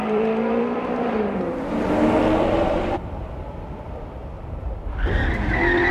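Maserati Quattroporte GTS's 4.7-litre V8 exhaust under acceleration, its pitch climbing, dipping briefly about a second in, then climbing again. The sound cuts off abruptly halfway through to a low rumble for about two seconds, then the engine note rises again near the end.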